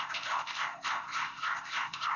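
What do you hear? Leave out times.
Steel spoon stirring wet gram-flour batter in a stainless steel bowl.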